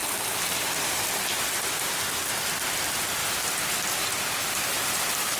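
Heavy rain pouring onto a concrete driveway, lawn and parked pickup truck: a steady, even hiss with the odd sharper drop tick.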